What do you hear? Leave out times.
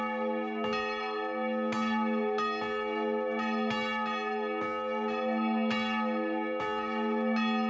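Two swinging church bells rung together in full peal, heard up close in the belfry: the 700 kg St. Barbara bell cast in 1614 by the Schrötter founders, tuned to a1, and the smaller 2016 St. František bell tuned to e2. Their clapper strokes overlap in a continuous stream over a steady deep hum.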